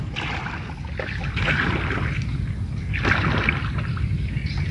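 Small boat pushing through dense floating water weeds: irregular swishing and scraping of plants along the hull, over a steady low rumble.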